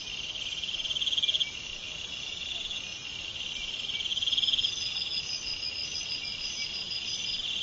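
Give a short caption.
Night-time woodland chorus of animal calls.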